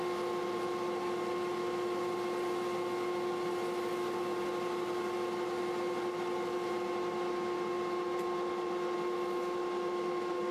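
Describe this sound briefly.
Wood lathe running with a turning gouge cutting a spinning wooden knife-handle blank, over a steady motor whine that holds one pitch throughout.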